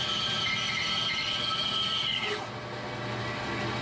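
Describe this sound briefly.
Bandsaw blade cutting through a dogwood limb, a steady high whine from the cut.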